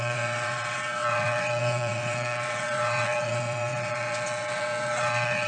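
Corded electric hair clippers buzzing steadily as they cut hair close to the scalp in a head shave.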